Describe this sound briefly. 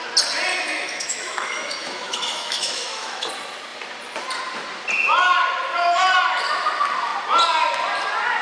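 Basketball being dribbled and bounced on a hardwood gym floor during a game, with players and spectators shouting.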